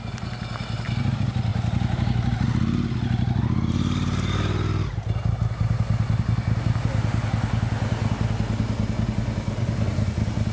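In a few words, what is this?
car engine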